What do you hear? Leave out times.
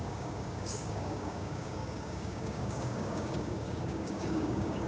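Hong Kong MTR M-Train heard from inside the carriage as it pulls out of a station and gathers speed: a motor whine slowly rises in pitch over the rumble of the running gear, which grows louder, with a few sharp clicks from the track.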